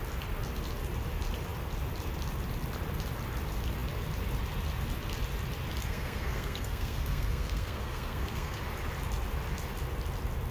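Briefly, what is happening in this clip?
Snow-melting pipe nozzles in the asphalt spraying water that splashes steadily onto the wet, slushy pavement, with many small droplet ticks.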